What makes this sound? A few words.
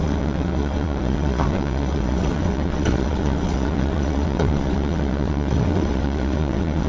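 garbage truck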